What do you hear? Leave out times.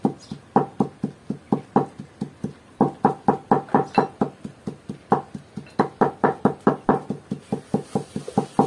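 Large knife chopping a pile of fresh herbs finely on a wooden cutting board.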